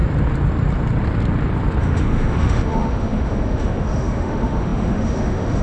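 Steady low rumble of outdoor city ambience, mostly distant road traffic, with a few faint short tones.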